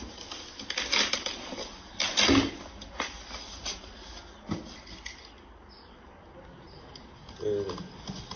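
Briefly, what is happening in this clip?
A large cardboard box being pulled open and handled: several sharp knocks and scrapes of cardboard, with short bursts of low voices now and then.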